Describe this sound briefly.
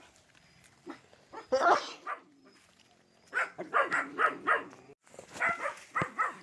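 Several puppies yapping and barking in quick, overlapping bursts of high-pitched yelps.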